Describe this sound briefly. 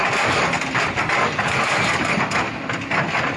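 An engine running steadily, with frequent brief dips in level.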